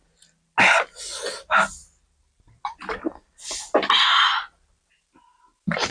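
Several short breathy outbursts, sneeze-like bursts and coughs, from people reacting to the heat of extremely spicy noodles; the longest comes about two-thirds of the way in.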